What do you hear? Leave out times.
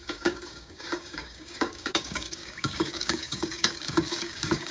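A long spoon stirring lemonade with ice in a large glass drink-dispenser jar, with quick irregular clinks against the glass for most of the time.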